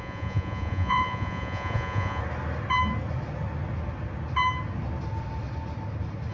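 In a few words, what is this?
elevator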